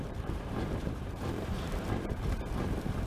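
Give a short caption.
Steady rushing noise inside the cockpit of a pedal-powered human-powered aircraft under way: airflow over the fairing and the pedal drive, heavy at the low end, with no breaks.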